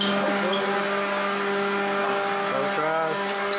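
Electric handheld leaf blowers running steadily, a constant motor hum with a whine above it, blowing air into a homemade hovercraft's skirt. Brief voices or laughter come through about half a second in and again past the middle.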